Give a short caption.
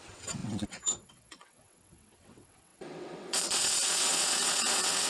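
Small metal clicks as parts are set up in the vise.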